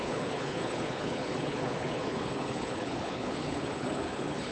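Steady whooshing hum of running machinery and cooling fans, even throughout, with a faint high-pitched whine.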